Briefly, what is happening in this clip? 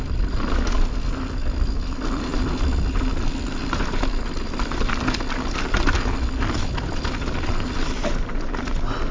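Mountain bike ridden fast down a dirt forest singletrack: steady tyre noise on dirt and leaves, with frequent small knocks and rattles from the bike over bumps, and a deep wind rumble on the camera microphone.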